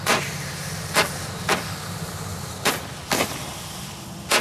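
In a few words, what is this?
Roman candle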